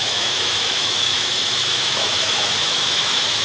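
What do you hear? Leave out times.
Steady, shrill drone of insects in the forest, one unbroken high hum.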